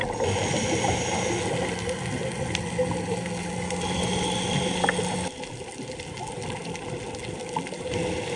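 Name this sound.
engine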